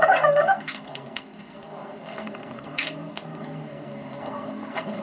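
Paper pattern pieces being handled on a sheet of paper, with a short loud crackle about a quarter of a second in, then light rustling and scattered sharp taps and clicks.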